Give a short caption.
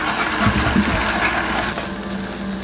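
Beaten egg sizzling in a rectangular rolled-omelette pan while it is poured in and rolled up, with a wooden spatula scraping and knocking against the pan.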